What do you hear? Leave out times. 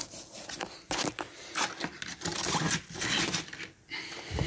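Hands packing books and a padded accessory pouch into a fabric-lined laptop trolley: rustling, scuffing and soft bumps in irregular bursts.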